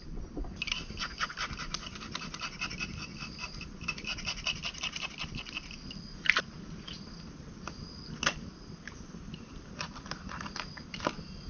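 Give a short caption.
Small fish scaler on the back of a knife scraping scales off a fish in short, irregular strokes.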